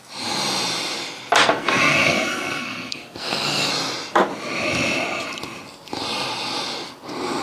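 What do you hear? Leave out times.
Hand work on the plastic underside of an Acer laptop.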